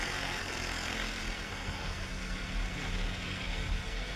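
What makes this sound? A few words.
ATV engine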